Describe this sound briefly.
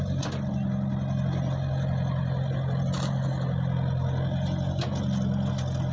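Caterpillar E70B excavator's diesel engine running steadily under load as the bucket digs wet mud from a pond bank, with scattered short sharp clicks and knocks.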